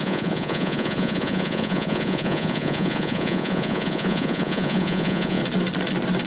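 Rock drum kit played fast and loud in a live drum solo: a dense, unbroken run of rapid strokes that fills the arena.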